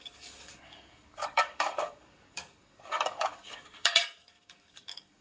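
Small cut wooden wedges clattering and clicking as they are gathered up by hand on a metal bandsaw table and knocked against a metal tobacco tin, in a few short clusters of clicks. The saw is not running.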